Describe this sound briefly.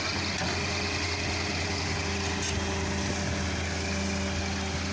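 Daewoo wheeled excavator's diesel engine running steadily as it digs and dumps sand, with a few louder knocks and scrapes from the bucket working the sand.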